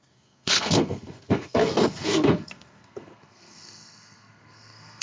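Handling clatter: a quick run of loud, sharp knocks and bumps from hard objects being moved and set down, lasting about two seconds, then a faint low hum and a couple of clicks near the end.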